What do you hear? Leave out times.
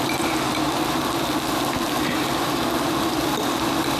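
Beef and vegetables sizzling on the hot grill plate of an electric hot pot-grill combo, a steady sizzle with a few faint clicks.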